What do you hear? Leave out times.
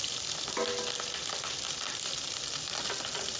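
Green beans sizzling in hot butter and olive oil in a non-stick frying pan, with scattered clicks as the beans are dropped in and moved about.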